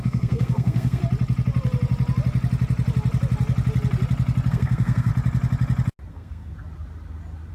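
Narrowboat diesel engine chugging at low revs, a steady, rapid thumping of about ten beats a second. It stops abruptly about five and a half seconds in, leaving a faint low hum.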